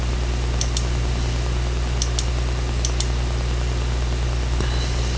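Computer mouse clicking: three quick paired clicks, spaced roughly a second apart, over a steady low electrical hum.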